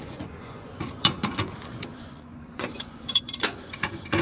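Metal-on-metal clinks and knocks as a replacement gas valve is turned by hand onto its threaded gas pipe and a pipe wrench is set against it. The taps come in two clusters, one about a second in and one in the second half, some with a short metallic ring.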